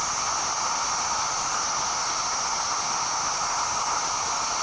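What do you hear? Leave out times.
Steady rushing roar of a tall waterfall cascading down a rock face, unbroken and even throughout.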